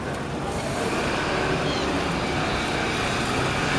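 Steady engine noise of motor traffic that slowly grows louder.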